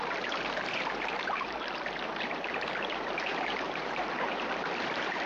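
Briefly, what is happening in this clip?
Steady babbling of running water, like a stream, with a constant fine crackle and no breaks.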